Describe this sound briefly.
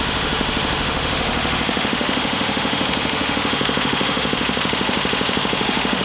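Large belt-driven circular saw sawing a sengon log into boards. The machine runs loud and steady, and a harsher, higher cutting noise comes in over it in three stretches as the blade passes through the wood.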